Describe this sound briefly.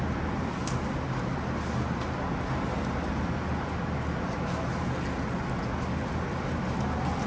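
Steady low background hum of an indoor room, with a few faint clicks.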